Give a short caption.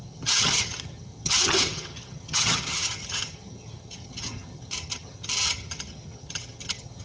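Trampoline springs creaking over and over as someone bounces.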